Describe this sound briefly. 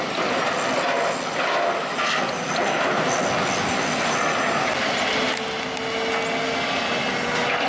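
Demolition by hydraulic excavators: a steady clatter of crashing and scraping metal and building debris over the excavators running, with many sharp knocks and a couple of brief metallic squeals.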